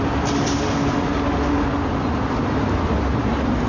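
Steady low rumble of vehicles, with a steady hum that fades about two seconds in.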